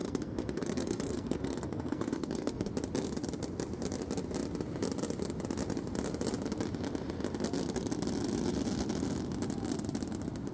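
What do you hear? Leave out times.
Fireworks barrage: aerial shells bursting and crackling in rapid succession, so many reports that they run together into one unbroken din.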